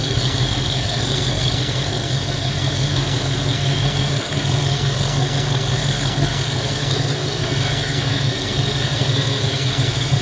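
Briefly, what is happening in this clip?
1969 Pontiac Firebird's engine idling steadily, with an even run of firing pulses.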